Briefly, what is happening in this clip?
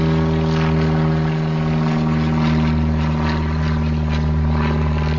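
A faint, steady low hum held at one fixed pitch, with a few faint ticks on top.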